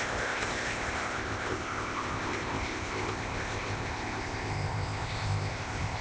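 Water splashing from an outdoor fountain's jets into its basin: a steady rushing noise. A low steady hum joins about three and a half seconds in.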